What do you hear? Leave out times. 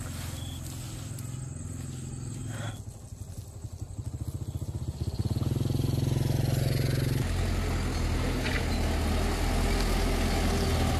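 Motor vehicles, likely motorbikes, running on a road.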